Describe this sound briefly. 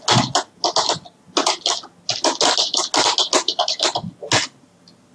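Typing on a computer keyboard.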